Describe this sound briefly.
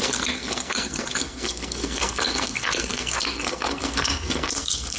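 Close-miked chewing and biting of food: dense small clicks of a mouth eating fried snacks and saucy rice cakes.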